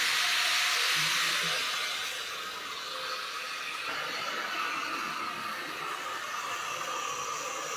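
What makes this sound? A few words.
venturi injector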